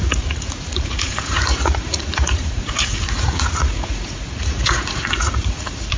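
Silicone spatula folding thick chocolate batter with whole berries in a stainless steel bowl: faint, irregular wet squelches and light scrapes.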